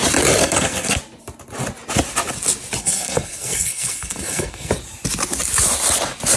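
A delivered package being opened by hand: cutting and tearing at the packaging, then rustling and handling with many small clicks and scrapes. It is loudest in the first second or so.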